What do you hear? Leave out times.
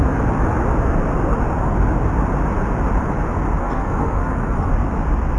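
Steady city traffic noise: a continuous low rumble of passing vehicles with no single event standing out.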